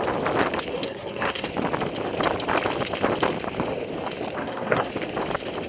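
Mountain bike riding fast down a dry, dusty dirt trail: tyres crunching over dirt and small rocks, with the bike rattling and clattering over the bumps, under a rush of wind on the microphone.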